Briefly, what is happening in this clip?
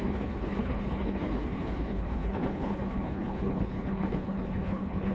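Onboard running sound of an Abukuma Express 8100 series thyristor phase-controlled AC electric train under way: a steady low rumble of wheels on rail with an even electrical hum from the motors and control gear.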